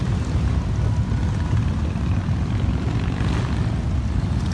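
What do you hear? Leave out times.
A parade column of motorcycles, mostly Harley-Davidson V-twin cruisers, riding past in a continuous stream. Their engines make a steady, deep, massed rumble.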